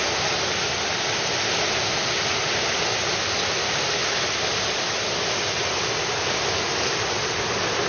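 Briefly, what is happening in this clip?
A river in flood rushing and churning white around concrete bridge piers: a loud, steady rush of water with no let-up.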